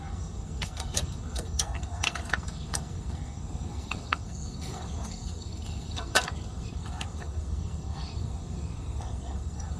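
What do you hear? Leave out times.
Scattered light clicks of a spoke wrench on the spoke nipples of a bicycle wheel, as the loose spokes are tightened a half turn each.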